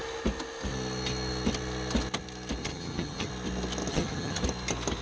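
Hurst hydraulic rescue spreader's pump running steadily while the spreader lets the van on its side down to readjust, with many sharp cracks and clicks from the loaded car body and cribbing. The pump stops near the end.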